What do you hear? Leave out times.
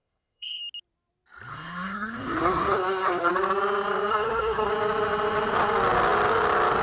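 Two short high beeps.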